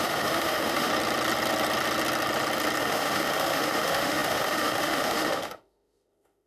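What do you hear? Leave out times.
Pfaff 209 sewing machine sewing a zigzag stitch through layered heavy cotton fabric.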